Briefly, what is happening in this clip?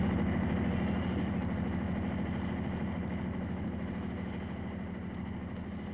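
Westland Whirlwind helicopter in flight, its engine and rotor going with a fast steady beat, slowly fading as it flies away.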